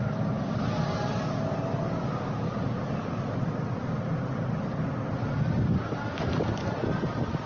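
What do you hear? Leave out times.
Wind buffeting the microphone over a steady, faint, droning hum.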